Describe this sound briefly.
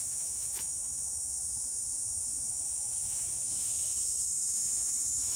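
Steady high-pitched drone of insects filling the background.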